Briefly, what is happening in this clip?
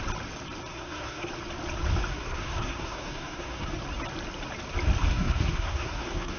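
Wind gusting over a trail camera's microphone.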